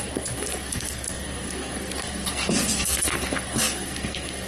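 Light clicks and scrapes of a plastic fork in a foam takeout container while eating rice, with a louder cluster of sounds just under three seconds in that includes a brief high squeak.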